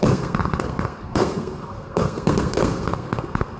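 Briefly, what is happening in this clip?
A 25 mm, 30-shot consumer fireworks cake firing, with sharp reports of its tubes launching and shells bursting. A few spaced shots come first.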